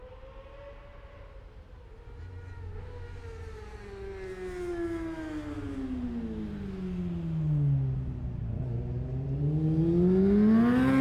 Scarborough District, UK - Motorcycle Road Racing 2016 ... Gold Cup ...
Sighting laps ... Mere Hairpin ... Oliver's Mount ... Scarborough ... open lavalier mics clipped to baseball cap ...